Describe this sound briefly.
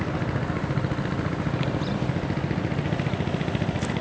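A small engine running steadily, a low, rapid chugging, with a few faint high ticks over it.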